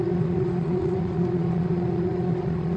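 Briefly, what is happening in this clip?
Airbus A319 cabin during taxi.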